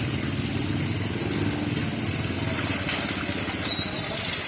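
Small motorcycle engine running steadily as the bike is ridden through thick mud.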